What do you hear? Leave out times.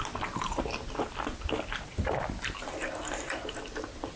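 Close-miked eating sounds: a person chewing jajangmyeon noodles and biting and crunching crispy fried kkanpunggi chicken.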